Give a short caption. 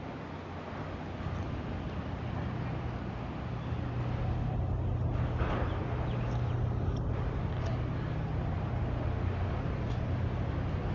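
Steady low rumble of city road traffic.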